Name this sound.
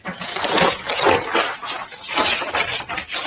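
paper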